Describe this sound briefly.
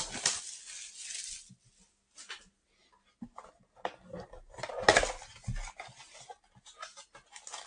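Cardboard blaster box of trading cards being torn open and its wrapped card packs ripped and crinkled, in irregular bursts of tearing and crackling with quieter handling between.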